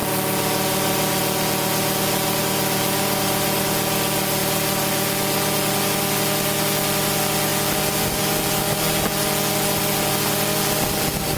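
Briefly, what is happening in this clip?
DJI Phantom 2 quadcopter's electric motors and propellers whining steadily, heard close up through the GoPro carried on the drone.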